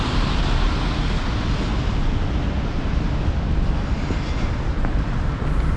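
Steady outdoor city noise, with a low rumble of distant traffic.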